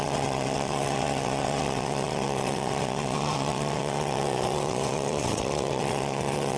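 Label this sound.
combine engine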